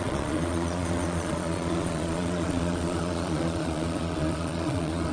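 Diesel engine of a Cat motor grader running as its front snow plow pushes through deep snow, under a steady rushing noise.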